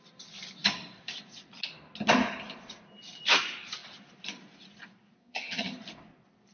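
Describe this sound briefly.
Lug nuts on a Jeep Wrangler TJ front wheel being cracked loose with a breaker bar.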